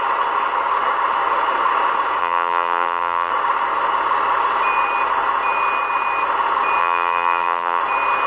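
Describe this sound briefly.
Sound decoder of a Roco H0 class 628 diesel railcar model playing the diesel engine idling through its small speaker.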